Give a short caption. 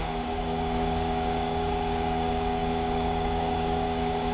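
Ultralight trike's engine and pusher propeller droning steadily in flight.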